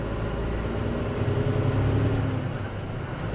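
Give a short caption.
Mack dump truck's diesel engine heard from inside the cab, pulling up through the gears: its pitch climbs and drops back at each of three gear changes.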